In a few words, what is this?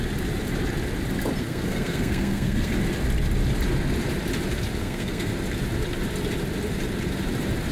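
rain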